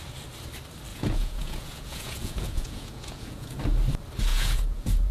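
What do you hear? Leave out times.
Cotton clothing being handled on a tabletop: fabric rustling and rubbing in irregular bursts as garments are unfolded, smoothed flat with the hands and folded, with soft thumps as the cloth is laid and patted down.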